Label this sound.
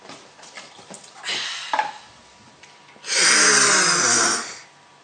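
human voice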